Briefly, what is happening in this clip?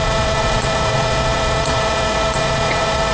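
Steady electrical mains hum with several sharp computer-mouse clicks spread irregularly through it, as the letter-spacing spin box is clicked step by step.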